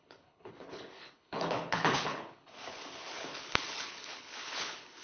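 Cardboard shoe box being opened, then a plastic packaging bag rustling and crinkling as sandals are pulled out of it, starting under one and a half seconds in. A single sharp click about three and a half seconds in.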